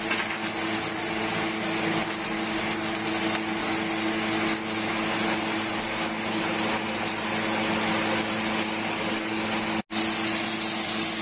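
T-bone steak sizzling in foaming butter in a frying pan, over a steady mechanical hum. The sound drops out for an instant near the end.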